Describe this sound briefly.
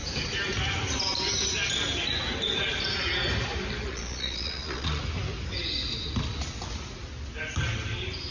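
Basketball game on a hardwood court: the ball bouncing and players' and spectators' voices, echoing in a large gym.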